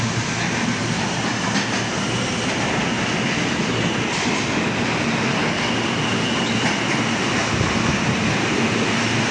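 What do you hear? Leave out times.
An R160A subway train pulling into an underground station, with steady wheel-on-rail rumble and clatter.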